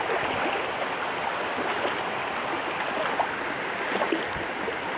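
Shallow river water running steadily over stones, a continuous even rush, with a couple of faint short knocks about three and four seconds in.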